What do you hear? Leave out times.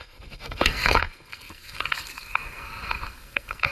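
Shallow river water sloshing around wading legs, with handling noise.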